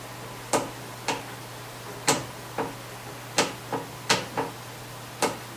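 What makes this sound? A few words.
push button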